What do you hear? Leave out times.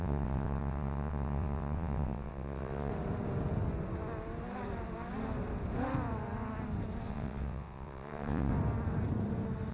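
Freex quadcopter's motors and propellers whining, heard from its onboard camera, the pitch rising and falling as the motors change speed. Heavy wind buffeting on the microphone underneath.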